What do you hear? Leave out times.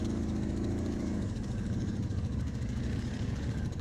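Kawasaki Brute Force 750 ATV's V-twin engine under way over rough sandy trail, revving up and falling back again and again.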